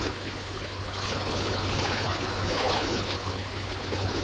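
Small sea waves washing against a rocky shore: a soft, steady wash that swells a little about a second in and again near three seconds, over a faint steady low hum.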